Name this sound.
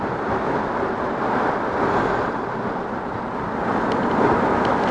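road traffic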